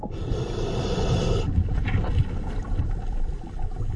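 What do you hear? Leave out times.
Scuba diver breathing through a regulator underwater.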